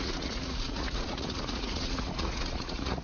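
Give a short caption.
Wind noise on the camera microphone and the rolling rattle of a mountain bike descending a wet, stony track.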